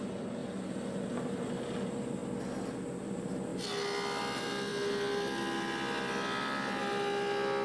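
Woodmaster planer with a helical cutterhead running steadily. About four seconds in a board feeds into the cutters and the sound suddenly turns louder and brighter, with many high whining tones, as it planes the wood.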